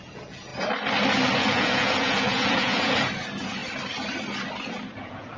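QT4-25 automatic concrete block making machine running its cycle: a steady low machine hum, with a loud burst of harsh machine noise starting about half a second in and lasting about two and a half seconds before dropping back.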